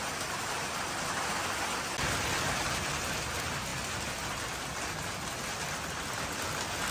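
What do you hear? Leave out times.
Heavy rain pouring down onto a paved yard and nearby roofs, a dense steady hiss.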